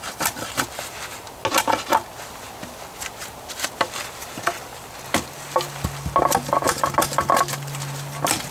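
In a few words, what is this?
hatchet, saw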